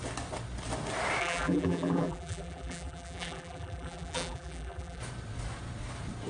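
Cling film being pulled off its roll and spread over a granite countertop: a crinkling plastic rustle, a few knocks about one and a half seconds in, then scattered light clicks and taps as it is handled.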